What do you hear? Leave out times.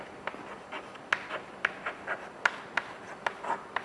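Chalk writing on a blackboard: an irregular run of short taps and scratches as letters are chalked.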